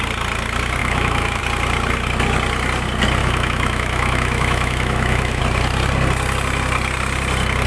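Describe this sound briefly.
Tractor diesel engine running steadily while pulling a plough through soil.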